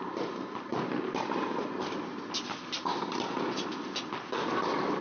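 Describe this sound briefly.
Tennis balls struck by rackets.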